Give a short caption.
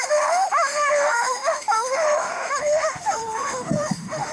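A pack of basset griffon vendéen hounds giving tongue together on a hare's scent.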